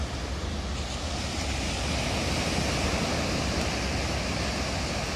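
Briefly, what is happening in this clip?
Small shore-break waves washing steadily onto a sand beach, with wind noise on the microphone.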